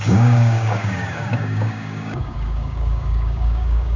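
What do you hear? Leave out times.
SUV engine starting.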